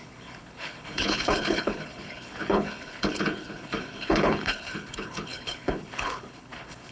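Irregular metal clinks and clanks, each with a short ringing tail, the loudest about one, two and a half and four seconds in.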